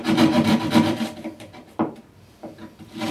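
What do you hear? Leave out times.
A bare reciprocating-saw blade held in the hand, sawing through drywall in quick back-and-forth strokes to cut out a box opening, in several runs with two short breaks.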